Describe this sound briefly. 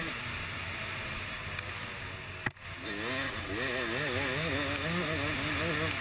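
Yamaha YZ250 two-stroke single-cylinder motocross engine revving hard, its pitch wavering rapidly up and down.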